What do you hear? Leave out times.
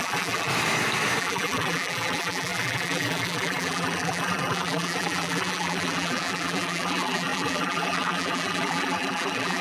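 Model railway trains running on the layout, giving a steady whirring and rattling of small electric motors and wheels on track.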